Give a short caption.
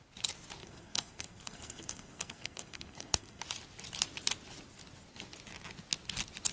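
Palm leaf strips crinkling and rustling as fingers pull them into a simple knot, with many small, irregular crackles and clicks.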